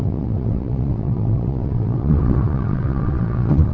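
Steady in-cabin drone of a 2021 Kia Rio LX at highway speed: its 1.6-litre non-turbo four-cylinder engine held at higher revs in sport mode, mixed with tyre and road noise. A faint thin whine joins about halfway through.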